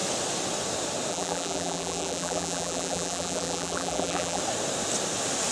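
Steady wind outdoors, a constant even hiss with dry reeds rustling in it.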